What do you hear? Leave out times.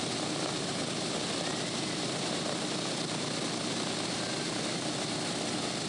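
B-17 bomber's Wright R-1820 Cyclone nine-cylinder radial engines idling steadily with propellers turning. The sound stays loud and even throughout.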